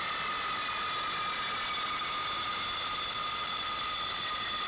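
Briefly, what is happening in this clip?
Reciprocating saw with a 9-inch Milwaukee Torch Nitrus Carbide blade cutting through quarter-inch-thick steel pipe: the motor runs and the blade rasps through the metal steadily, with high ringing tones over the rasp.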